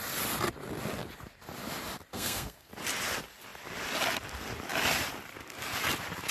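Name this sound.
snow shovel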